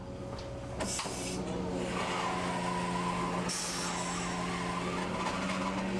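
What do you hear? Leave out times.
Hydraulic line hauler pulling in a string of sablefish traps: a steady mechanical hum that creeps up in pitch, with squealing tones that rise and fall over and over as the line runs through the block.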